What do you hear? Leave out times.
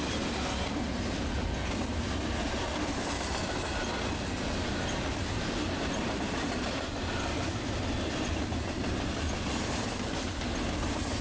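Double-stack intermodal freight cars rolling past: a steady low rumble of steel wheels on rail, with clickety-clack and clatter from the wheels and cars.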